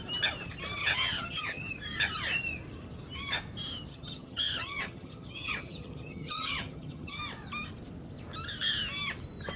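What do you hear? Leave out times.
A flock of black-headed gulls calling over and over with short, harsh cries that overlap, with wings flapping as birds take off and land on the water close by. The flock is feeding.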